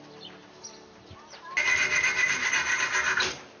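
A metal fitting clamped in a bench vise being cut down by hand. A loud, fast, rhythmic rasping of metal on metal starts a little under two seconds in and stops abruptly after about a second and a half.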